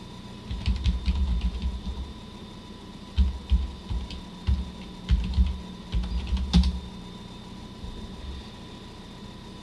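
Keystrokes on a computer keyboard, typed in short bursts with pauses between them, ending in one sharper keystroke about six and a half seconds in.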